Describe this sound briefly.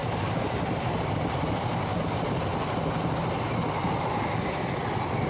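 Indonesian passenger train (KA 116 Ranggajati) running straight through the station at speed.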